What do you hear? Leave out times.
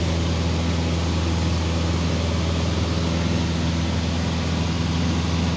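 Cessna 150's four-cylinder Continental O-200 engine and propeller droning steadily in cruise, heard from inside the cabin.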